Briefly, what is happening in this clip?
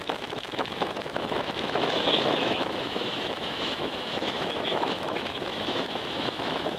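Wind buffeting the microphone, over the faint running of a Ford Bronco's engine as the truck drives off across loose sand.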